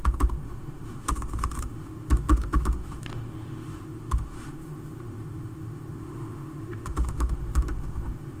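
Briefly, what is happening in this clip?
Keystrokes on a computer keyboard, typed in irregular short runs with pauses, over a steady low hum.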